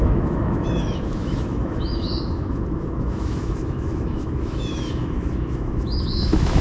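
Birds calling from the riverbank: a short chirping phrase repeated about every two seconds, with a different brief call twice, over a steady low outdoor rush. A louder low rumble swells near the end.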